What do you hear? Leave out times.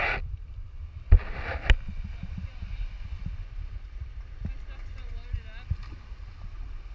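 Wind rumbling on the microphone of a handheld camera by the surf.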